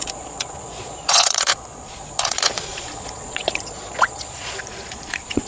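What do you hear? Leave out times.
Fingers digging through the flesh of a large freshwater mussel to pull out pearls: short, irregular wet squelches and scrapes.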